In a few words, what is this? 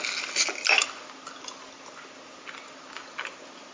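chewing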